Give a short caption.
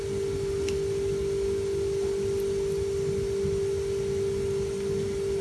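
A faint, steady single tone like an electrical hum, unchanging throughout, over a low rumble.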